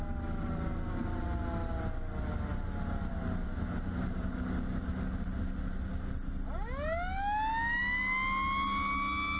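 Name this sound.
fire truck siren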